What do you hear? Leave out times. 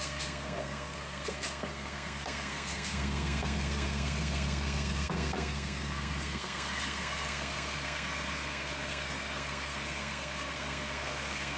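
Freshly washed minced meat sizzling in hot oil in a pot. It is stirred with a wooden spatula that knocks and scrapes against the pot now and then.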